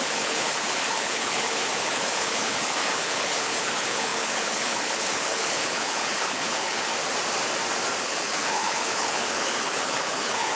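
Waterfall of the Leuk stream in flood, carrying snowmelt high water: a loud, steady, even rush of falling and churning water.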